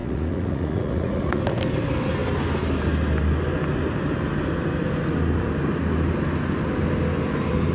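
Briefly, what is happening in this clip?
Heavy diesel earthmoving machinery, a bulldozer and dump truck, running steadily under load.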